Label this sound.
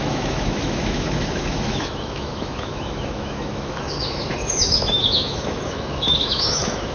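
longboard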